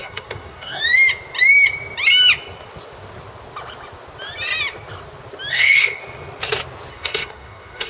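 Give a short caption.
A raptor calling: a series of short, harsh calls that rise and fall in pitch.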